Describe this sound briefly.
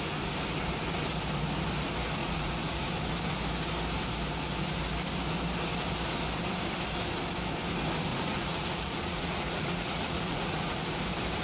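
Boeing 787 Dreamliner's Rolls-Royce Trent 1000 turbofans running at idle as the airliner taxis in to the gate: a steady jet rumble and rush with a high whine held on one pitch.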